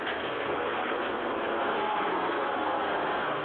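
Steady rain falling on dense forest foliage, an even hiss, with a brief faint high tone about two seconds in and a faint low hum near the end.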